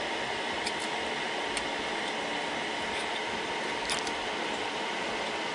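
Steady fan noise with a faint steady whine. A few light clicks come from the metal CPU socket hardware as it is handled.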